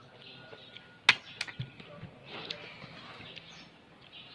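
A sharp clink of tableware against a plate about a second in, followed by a few lighter clicks, over a quiet background.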